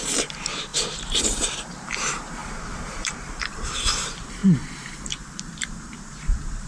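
A person eating with chopsticks from a frying pan, chewing and slurping, with a few sharp clicks scattered through. About two-thirds of the way in comes one brief low sound that falls in pitch.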